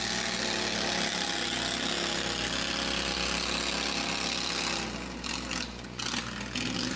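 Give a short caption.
Modified garden tractor's engine running hard and steady under load as it pulls a sled.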